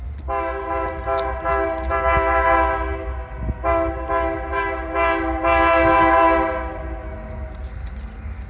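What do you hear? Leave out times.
Freight diesel locomotive's multi-chime air horn sounding two long blasts.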